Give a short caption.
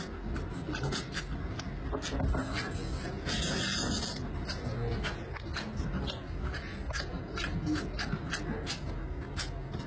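Close-miked eating sounds of a man gnawing saucy rib meat off the bone by hand: wet chewing, lip smacks and sucking.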